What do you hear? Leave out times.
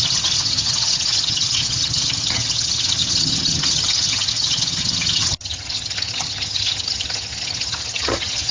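Dried salted fish (daing) frying in hot oil, a steady sizzle with crackle, and now and then a sharp tap of a metal knife turning the fish against the pan.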